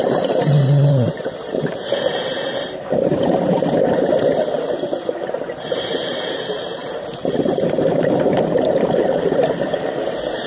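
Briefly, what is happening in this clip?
A scuba diver breathing through a regulator underwater: a short hiss on each inhale.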